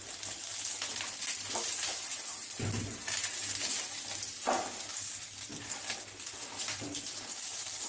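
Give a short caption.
Fried chicken pieces being stirred and tossed in a kadai with sizzling oil, curry leaves and garlic. A spatula knocks and scrapes against the pan again and again over a steady sizzle.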